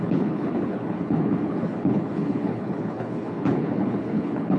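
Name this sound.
fireworks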